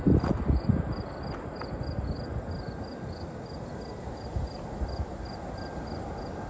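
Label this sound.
cricket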